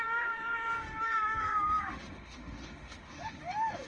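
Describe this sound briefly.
High-pitched, voice-like calls.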